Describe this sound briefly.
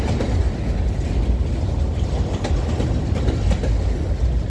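Empty freight wagons of a long train rolling past: a steady rumble with a continuous run of wheel clicks over the rail joints.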